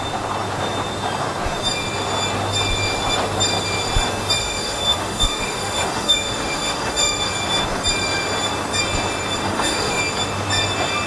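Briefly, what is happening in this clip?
Laminate flooring production-line machinery running steadily, with a low hum and several high whining tones that pulse in a quick, regular rhythm.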